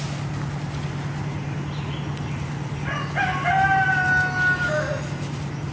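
A rooster crowing once: a single call of about two seconds that ends in a long held note, dropping slightly in pitch at the end.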